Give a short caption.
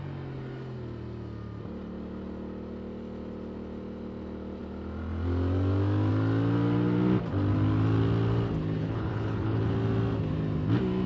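2021 Yamaha MT-07's 689 cc parallel-twin engine on its stock Euro 5 exhaust, heard onboard while riding.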